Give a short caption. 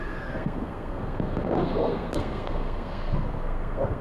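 Fireworks.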